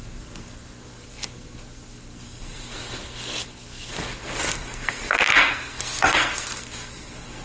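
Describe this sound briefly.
Unboxing handling sounds: the metal clasps and clips of a leather apron harness clinking and clattering, mixed with fabric rustling, in scattered sudden bursts over a faint steady low hum.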